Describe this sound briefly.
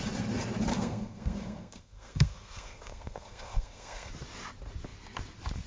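Rustling, shuffling and scuffing of someone moving about in a small room.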